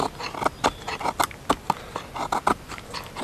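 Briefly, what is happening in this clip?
Knife blade shaving thin curls from split pine, carving feather sticks as fire tinder.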